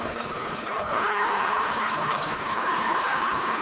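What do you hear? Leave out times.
Kubota M5140 tractor's diesel engine running steadily while dragging a box blade over dirt, its pitch dipping and recovering several times as the load comes on and eases off.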